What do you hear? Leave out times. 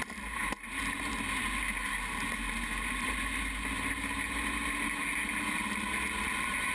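Dune buggy engine running under load while driving over sand, its pitch rising and falling with the throttle.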